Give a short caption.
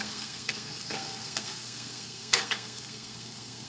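Diced chicken thighs sizzling in oil in a cast-iron skillet.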